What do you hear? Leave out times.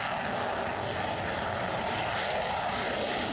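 Military jet engines running with a loud, steady roar.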